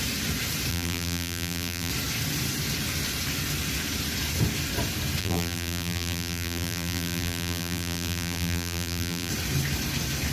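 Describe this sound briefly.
A shower running behind a curtain.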